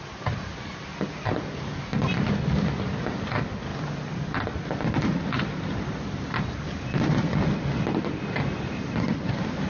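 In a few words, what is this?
fireworks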